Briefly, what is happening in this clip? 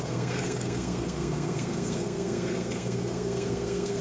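Water dripping and trickling in a home aquarium, small scattered drips over a steady low hum.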